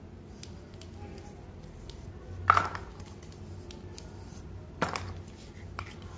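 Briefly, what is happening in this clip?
Plastic toy fruit pieces knocking and clicking against each other as they are handled, with a few louder clacks.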